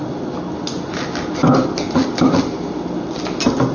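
Knife and fork cutting a T-bone steak in a bowl, with a few short scrapes and clinks of metal on the bowl; the loudest comes about one and a half seconds in.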